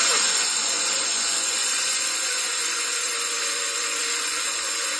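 A steady, even hiss, strongest in the high end, that cuts in abruptly.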